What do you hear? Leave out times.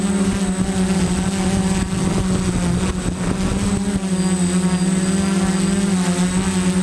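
Electric motors and propellers of a small multirotor drone running with a steady, loud whine, heard close up from the GoPro Hero 3 mounted on the craft.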